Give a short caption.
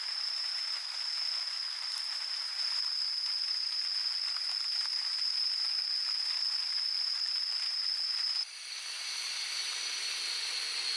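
Steady rain falling, an even hiss whose loudness changes abruptly several times. A steady high-pitched tone runs over it for most of its length.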